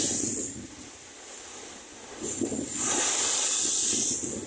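Storm waves breaking against a lakeside seawall, sending spray hissing over the railing in two surges: one fading away within the first second, then a louder one about three seconds in that lasts over a second, with a low wash of water underneath.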